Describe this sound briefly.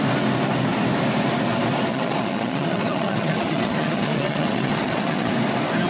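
Cockpit noise of a Van's RV-6 light aircraft in flight: its piston engine and propeller drone loud and steady.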